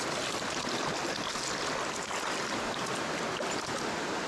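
Creek water rushing over a shallow riffle, with a run of small, sharp splashes as a hooked brook trout thrashes at the surface and is taken by hand.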